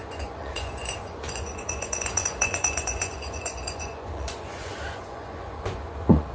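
Fingernails tapping rapidly and lightly on a ceramic coffee mug, making it ring with a clear high tone; the tapping stops about four and a half seconds in. A low thump near the end.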